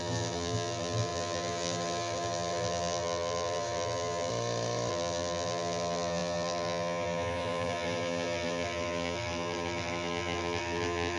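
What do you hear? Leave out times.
Two-stroke chainsaw running steadily under load as it rips a log lengthwise along the grain.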